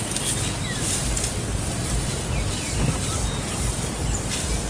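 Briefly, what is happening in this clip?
Water buffalo grazing: faint tearing and crunching of dry grass as it crops, with a few faint bird chirps over a low steady rumble.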